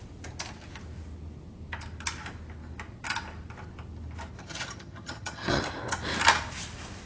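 Soft clicks and rattles of a door handle and latch being worked carefully, mixed with the rustle of a puffer jacket and backpack, with a sharper click just before the end.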